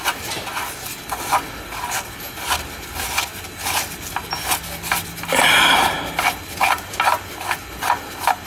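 Hand tools being worked against metal. Quiet rubbing and scraping, with a short noisy scrape about two-thirds of the way in, then a run of light, irregular clicks, a few a second.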